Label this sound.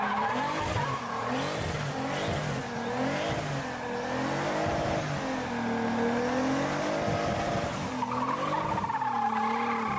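drift car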